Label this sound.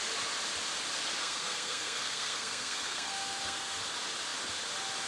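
rushing noise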